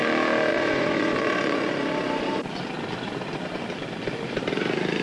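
Busy street traffic with small motorcycle engines running steadily. The sound changes abruptly about two and a half seconds in and again near the end.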